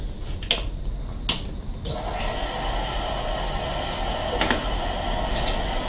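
Two clicks, then an electric fuel pump whines steadily for about four seconds and cuts off suddenly. This is the pump priming the fuel system with the ignition switched on, before the engine is cranked.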